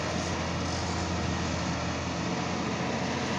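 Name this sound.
truck engine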